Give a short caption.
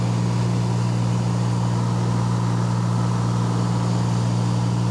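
Light aircraft's piston engine and propeller droning at a steady low pitch in cruise flight, heard from inside the cabin.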